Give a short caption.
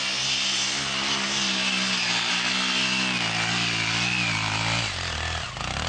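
Minsk X250 dirt bike's 250 cc four-stroke single-cylinder engine running under load while ridden, its revs rising and falling.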